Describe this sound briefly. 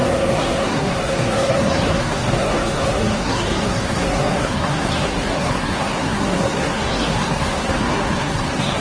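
Small forest waterfall rushing steadily into a pool.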